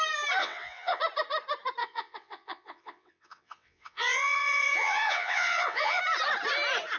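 Hearty laughter in two bouts, each opening with a high-pitched cry and breaking into a quick run of short laughs that fades out, with a brief pause between them.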